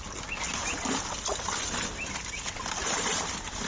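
Water splashing and sloshing with the rustle of water-hyacinth leaves as hands pull the plants apart and grope in shallow water for fish. It comes as a run of short, uneven splashes and rustles.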